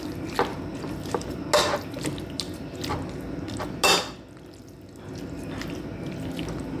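Spoon clinking and scraping against a plate while mixing seasoned raw chicken pieces: four sharp clinks, the loudest a little past halfway, with softer wet stirring between.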